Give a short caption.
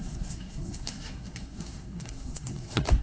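Trading cards being flipped through by hand: faint scattered clicks and slides of card on card.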